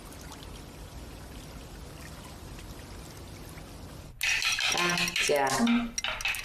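Kitchen clatter of dishes and utensils being handled, with sharp clinks, starting about four and a half seconds in after a faint steady hiss.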